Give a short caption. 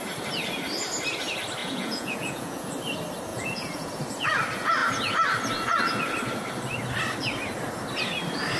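Crows cawing in three bouts of rapid repeated caws.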